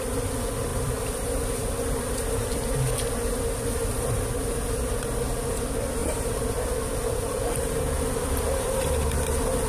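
A colony of wild Asian honeybees (Apis cerana) buzzing steadily around their nest as their comb is taken by hand, with a few faint clicks of handling.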